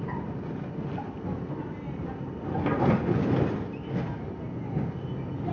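R42 subway train running on an elevated steel structure, wheels clattering over rail joints and switches as it rounds a curve. A louder burst of clatter and rumble comes about three seconds in.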